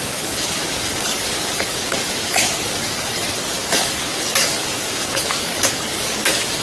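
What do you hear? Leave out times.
Steady rush of a small waterfall and stream.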